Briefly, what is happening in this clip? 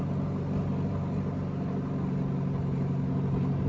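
Tractor's diesel engine running steadily at an even speed.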